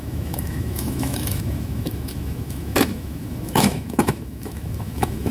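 A few sharp knocks from a thrown plastic water bottle hitting and bouncing, the loudest a little after three and a half seconds in, with lighter taps near the end.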